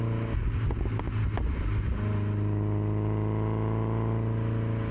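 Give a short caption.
1969 Alfa Romeo Spider 1750's twin-cam four-cylinder engine through an Alfaholics exhaust. It pulls hard from low revs, the pitch climbing.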